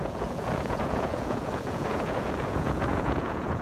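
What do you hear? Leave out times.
Ocean surf breaking and washing up the sand at the water's edge, with wind buffeting the microphone.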